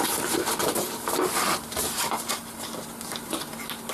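A folded paper poster being handled and unfolded: light rustling and crinkling of paper with a few small clicks, busiest in the first two and a half seconds and quieter after.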